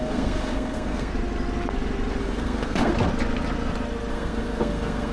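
A car engine idling steadily, with a click and then a louder knock about two and a half seconds in as the hatchback's boot is handled.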